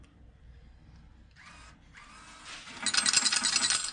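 Coin changer at work: the bill acceptor's motor briefly whirs as it draws in a banknote, then, in the last second, a loud rapid clatter of coins being dispensed into the metal tray.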